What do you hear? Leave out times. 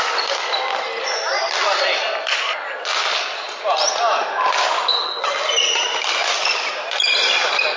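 Badminton play on a wooden hall court: repeated sharp racket hits on the shuttlecock at irregular intervals, with shoes squeaking on the floor, over a background murmur of voices in a large hall.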